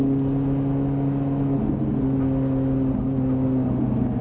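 Ferrari 458 Italia's V8 engine heard from inside the cabin, holding steady moderate revs through a slow corner, with a couple of slight wavers in pitch.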